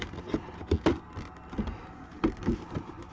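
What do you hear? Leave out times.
Hands handling and opening a cardboard box: rustling and scraping of the flaps and paper seal, with scattered sharp taps and knocks.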